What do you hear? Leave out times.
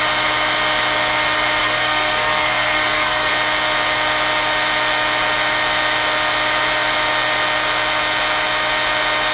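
Handheld hair dryer running steadily: a constant motor-and-fan whine over the rush of blown air.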